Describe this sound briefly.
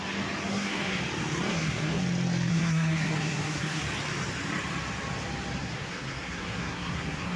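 Steady roadway traffic noise from motorcycles and cars.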